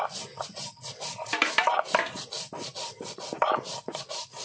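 Stone roller (nora) grinding cumin seeds on a flat grinding stone (sil): quick, uneven rasping strokes of stone scraping over stone and crushed seed.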